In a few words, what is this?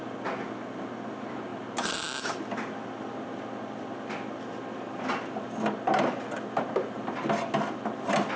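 welder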